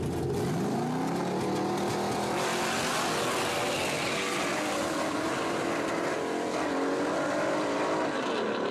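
Two drag cars' engines revving at the line, then launching at full throttle about two and a half seconds in and running hard down the strip. One is a stick-shift Ford Fairmont station wagon's small-block Ford V8 on nitrous, which the owner says was breaking up on the top end from a fuel pressure problem.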